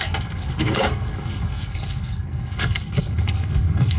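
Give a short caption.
A sheet of paper is handled at close range.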